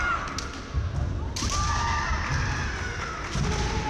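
Kendo bout: bamboo shinai meet in a sharp clack about one and a half seconds in, with dull thuds from the fighters' feet on the wooden floor. Long held kiai shouts come after the clack and again near the end.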